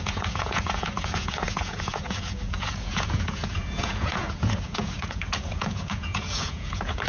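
A glue-based slime mixture being stirred in a container, giving a fast, irregular run of short clicks and taps, several a second.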